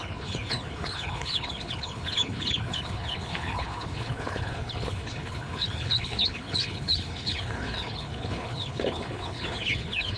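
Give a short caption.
Ducklings peeping continuously: many short, high, falling peeps, with a few sharp clicks in between.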